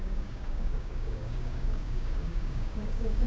dry landscape garden, Daisen-in, Kyoto - waterfall, gravel river stream
curves of ancient trees
writing stories upon the sky
writing their silences, with bouncing wooden-floor noise
gardens sonority